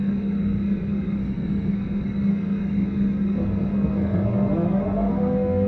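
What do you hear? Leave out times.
Nuremberg U-Bahn DT1 train's three-phase traction drive: a steady low hum.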